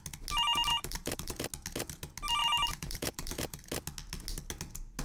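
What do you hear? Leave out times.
Office clatter of stapler clicks and keyboard taps.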